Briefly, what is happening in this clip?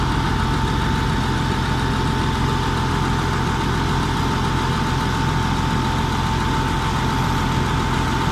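Komatsu D85E-SS bulldozer's diesel engine idling steadily.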